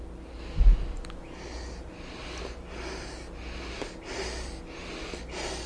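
A man's short, quick breaths, about two a second and growing louder toward the end: the catching breaths before a sneeze. A low thump about half a second in.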